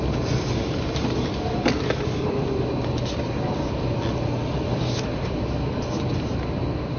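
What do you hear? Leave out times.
Running noise inside an Odakyu limited express train on the move: a steady rumble of wheels on rail, with a few sharp clicks spread through it.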